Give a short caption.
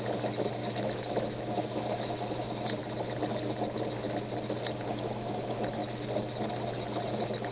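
Aquarium water circulating: a steady pouring, trickling sound of water over a low, constant hum from the filter pump.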